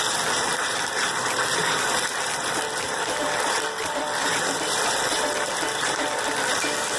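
Ground onion and ginger-garlic paste sizzling and crackling steadily in plenty of hot oil in an aluminium pot, stirred with a wooden spoon.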